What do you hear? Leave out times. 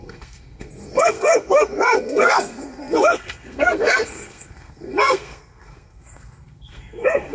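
A dog barking in quick runs.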